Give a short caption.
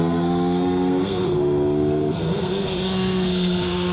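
A racing pit bike's engine heard onboard under hard acceleration.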